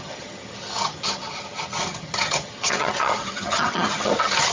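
Folded patterned paper being handled and creased, a run of short crisp rustles and clicks starting about a second in.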